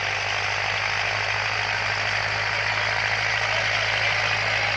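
Diesel tractor engine running steadily at a low, even speed, with a constant low hum.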